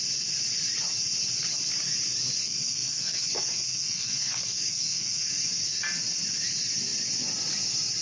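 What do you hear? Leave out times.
A steady, high-pitched chorus of insects.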